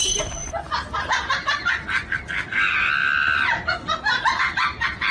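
A person laughing in short bursts, with a drawn-out high-pitched sound a little past two and a half seconds in.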